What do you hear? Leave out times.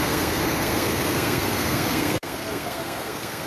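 Muddy floodwater pouring over a reservoir spillway: a steady, heavy rush of water.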